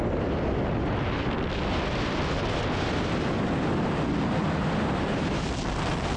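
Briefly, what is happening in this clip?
Heavy wind rushing over an action camera's microphone as a snowboard runs fast down a groomed piste, mixed with the scrape of the board on the hard snow.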